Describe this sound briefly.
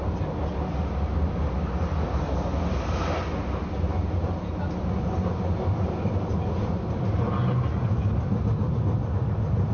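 Tram running along its track, heard from on board: a steady low rumble of steel wheels on rails, with a few sharper clicks as it passes over rail joints.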